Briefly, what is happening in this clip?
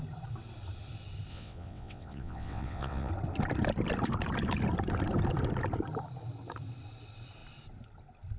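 Scuba diver breathing underwater through an open-circuit regulator: a hissing inhale.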